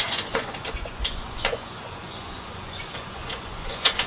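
Hand socket ratchet clicking in scattered short runs as a nut is tightened onto a bracket bolt.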